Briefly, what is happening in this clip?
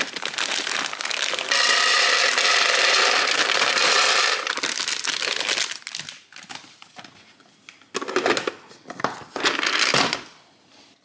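Dry pasta rattling and pouring against a clear plastic storage canister, with a plastic pasta packet crinkling.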